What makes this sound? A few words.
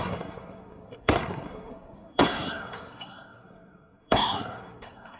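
shotgun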